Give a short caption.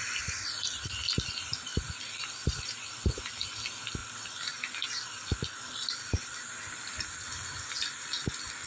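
Sliced onions frying in hot oil in a wok: a faint steady sizzle with scattered crackles and light taps of a wooden spatula, as the onions are lightly browned.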